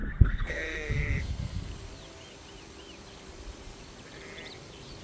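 Emperor penguins calling in a colony, wavering calls over low rumbling; about half a second in this cuts to a sheep bleating once for about a second, followed by quiet pasture ambience with a few faint bird chirps.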